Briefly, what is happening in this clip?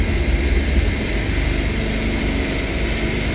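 Passenger train hauled by an EP2K electric locomotive approaching along the track.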